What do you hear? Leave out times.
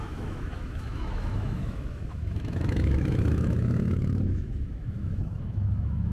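Road traffic passing on the street: motor vehicles going by with a low engine rumble.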